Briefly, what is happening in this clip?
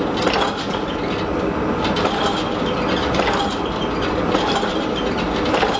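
Massey power hammer running.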